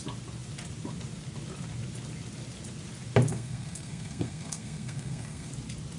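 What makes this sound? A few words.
rain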